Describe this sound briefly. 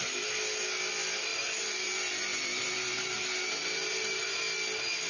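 14-inch abrasive cut-off saw running under load as its disc grinds through a steel pipe: a steady, loud grinding whine whose pitch drifts slightly as the cut goes on.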